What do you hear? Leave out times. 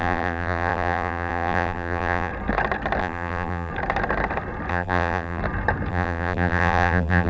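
Bicycle rolling over cobblestones, heard through an action camera clamped to the handlebar without its protective housing: a constant rattle and road vibration.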